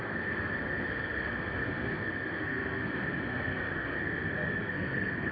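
Steady wind buffeting the microphone over breaking surf, with a thin steady high tone running through it.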